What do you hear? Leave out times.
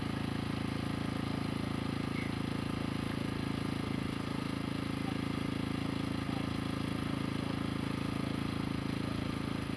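A steady, unchanging low drone, like an engine idling.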